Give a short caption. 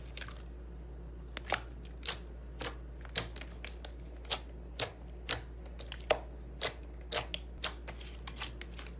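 Hands squeezing and kneading slime, with soft crackles and occasional sharp clicks.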